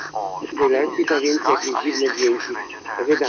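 Speech only: one voice talking continuously with a broadcast-radio sound.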